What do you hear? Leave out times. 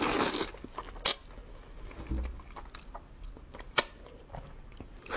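Close-up eating of sauce-coated zhajiangmian noodles.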